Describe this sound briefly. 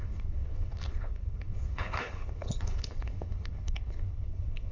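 Close-miked eating of a soft cream mousse cake: irregular small mouth clicks and chewing sounds, with a metal spoon against its plastic box, over a steady low hum.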